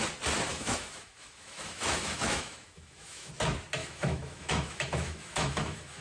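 White plastic trash bag being shaken open and fitted into a kitchen garbage can: irregular sharp crinkles and snaps of the plastic, with knocks against the can.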